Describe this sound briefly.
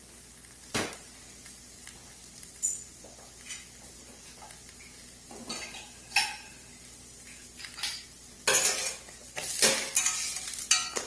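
Metal slotted spatula scraping and clinking against a stainless steel frying pan as fried mushroom caps are lifted out.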